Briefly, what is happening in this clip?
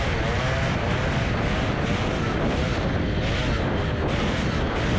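Polini-kitted two-stroke moped engine under way, its pitch rising and falling repeatedly as the throttle is opened and eased, over a steady rushing noise.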